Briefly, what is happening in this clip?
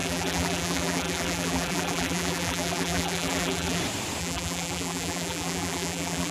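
Water rushing steadily over the rock ledges and cascades of a small forest waterfall. The sound is loud and even.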